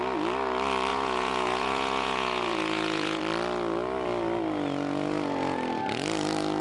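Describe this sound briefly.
Dirt bike engine revving hard under load on a steep hill climb, its pitch wavering as the rider works the throttle.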